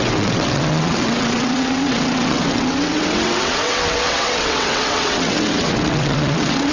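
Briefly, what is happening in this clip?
Dirt late model stock car's V8 engine running hard, heard very loud from inside the car.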